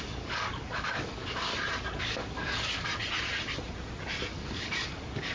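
Dry-erase markers writing on paper: faint, irregular scratchy strokes as two answers are written out.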